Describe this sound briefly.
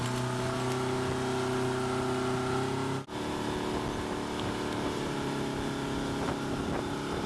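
Motorboat engine running steadily at speed while towing, over a rushing wash of wake water and wind buffeting the microphone.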